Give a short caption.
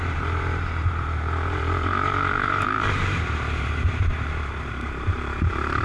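Motocross dirt bike engine running as it is ridden around a dirt track, heard from a helmet-mounted camera with wind on the microphone. The engine sound swells several times, and sharp knocks come now and then.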